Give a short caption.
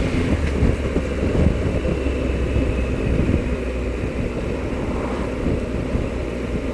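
Triumph Explorer motorcycle's three-cylinder engine accelerating.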